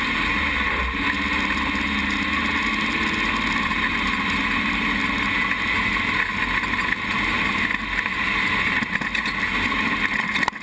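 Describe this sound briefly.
Dune buggy engine running steadily under load while driving across soft sand, picked up close from the buggy's own frame.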